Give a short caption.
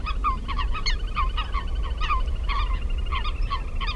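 Eurasian coots calling.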